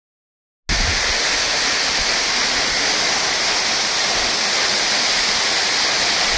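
Waterfall rushing: a steady, loud hiss of falling water that cuts in suddenly about a second in, with a low rumble rising in it near the end.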